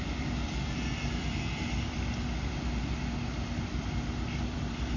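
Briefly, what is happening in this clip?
Crane diesel engines running steadily while the cranes hold a steel bridge girder aloft: a constant low rumble with a steady hum.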